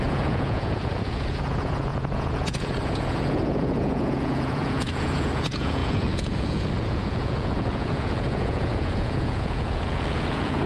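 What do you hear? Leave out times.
Helicopter rotor and engine running steadily, heard from inside the open-doored cabin, with short sharp sounds scattered through it.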